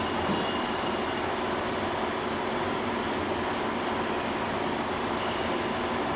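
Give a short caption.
Loud, steady machinery noise from a camshaft induction hardening machine at work: a dense, even noise with a constant hum underneath, a few clicks and several brief high whistles.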